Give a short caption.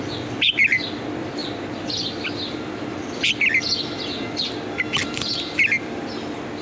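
Red-whiskered bulbul singing: a string of short, sharp chirping notes throughout.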